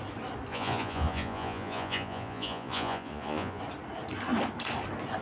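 Eating sounds: soft chewing and wet lip smacks, with scattered small clicks as rice and curry are mixed and eaten by hand.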